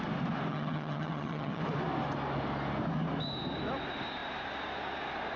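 Large stadium crowd cheering loudly and steadily through a kickoff return. About three and a half seconds in, a long, steady, high-pitched referee's whistle starts and holds, blowing the play dead.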